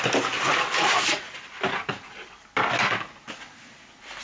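Cardboard book mailer being pulled open and a paperback slid out of it: scraping and rustling of stiff cardboard, with a sharp knock or slap of cardboard about three seconds in.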